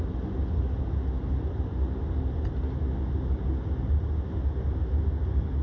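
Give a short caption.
Steady airliner cabin noise while taxiing: a deep, even rumble of the engines and rolling gear under a constant hiss, heard from inside the cabin.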